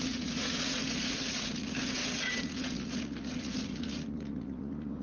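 Thin clear plastic bag crinkling as hands open it and reach in for a handful of greens. The crinkling stops about four seconds in.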